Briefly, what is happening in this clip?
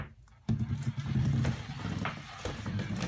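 Puppy scrambling through a nylon pop-up play tunnel.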